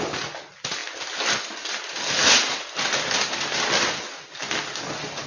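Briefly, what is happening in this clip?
Plastic grocery packaging rustling and crinkling in irregular bursts as items are handled and pulled from the shopping bags.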